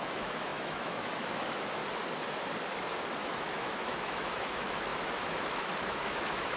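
Shallow rocky mountain stream rushing steadily over riffles and stones.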